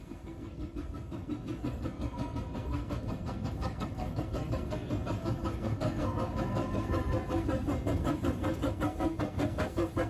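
Narrow-gauge steam locomotive 'Fiji' working a train past at close range: a quick, even beat of exhaust chuffs that grows steadily louder as the engine draws level.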